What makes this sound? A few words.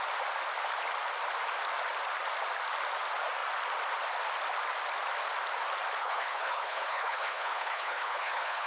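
stream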